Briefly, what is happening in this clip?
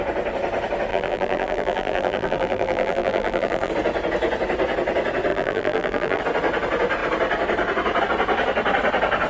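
Long G-scale model freight train rolling along the track.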